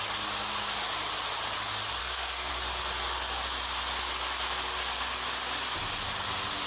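Loud, steady din of a packed festival street crowd, with a low hum underneath that changes pitch about two seconds in and again near the end.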